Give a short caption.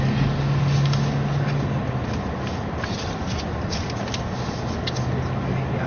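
Steady road and engine noise inside a moving car's cabin.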